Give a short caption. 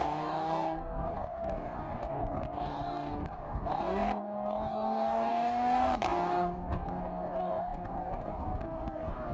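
The 2017 Audi TT RS's engine and sports exhaust under hard driving. Its pitch climbs and drops again and again through gear changes.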